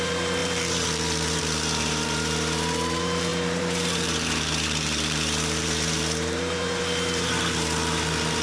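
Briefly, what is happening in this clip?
Ventrac 4520Z compact tractor's engine running hard, its pitch sagging and recovering again and again as the KC220 stump grinder's cutting wheel bites into a stump. A rushing hiss from the cutting rises and falls with each pass.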